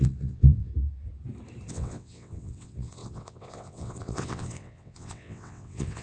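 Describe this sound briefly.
Plastic sleeve pages of a trading-card ring binder crinkling and rustling as they are handled and turned.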